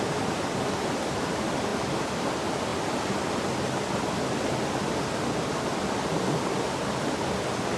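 Small waterfall pouring steadily into a rock pool: a constant, even rushing hiss.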